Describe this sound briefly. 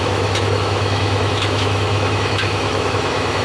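Front-loading washing machine running with its drum turning: a steady motor hum with faint scattered ticks.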